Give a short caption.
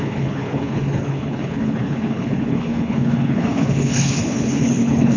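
Steady low engine drone of street traffic.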